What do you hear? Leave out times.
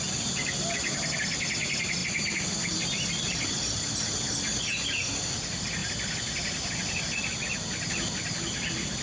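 A night chorus of crickets and other insects, several steady, pulsing high trills layered together.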